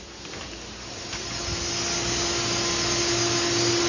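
Steady machine hum and hiss from a fish-rearing tank room, with a low drone and a steady mid-pitched tone, growing louder as the door opens onto the tanks.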